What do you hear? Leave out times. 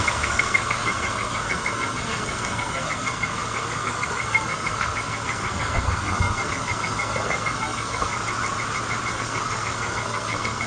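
Diesel truck engine idling steadily with a fast, even clatter.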